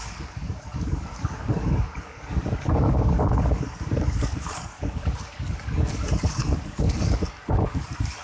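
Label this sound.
wind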